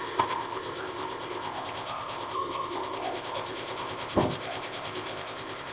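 Pencil shading on drawing paper: the graphite point rubs back and forth in fast, even scratching strokes, filling an area with tone. A soft knock sounds once, about four seconds in.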